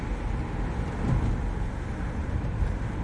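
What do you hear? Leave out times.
Steady rumble of a car's engine and tyres heard from inside the cabin while driving along a road.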